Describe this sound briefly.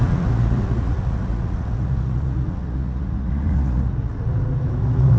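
Audi A3 engine running at a steady low drone.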